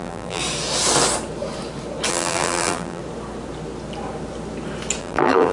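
A man slurping instant ramen noodles from a bowl, two hissing sucks each about a second long. Then a ceramic bowl is set down on the table with a loud clunk about five seconds in.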